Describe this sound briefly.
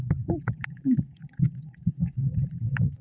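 Muffled underwater water sound: a low, wavering rumble with scattered faint clicks.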